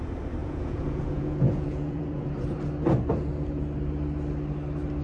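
A steady low hum with two brief knocks about a second and a half apart, the second one louder.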